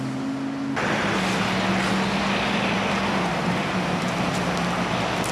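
Outdoor background: a steady low hum under an even hiss. The hiss jumps up abruptly about half a second in, and the hum dips slightly in pitch partway through.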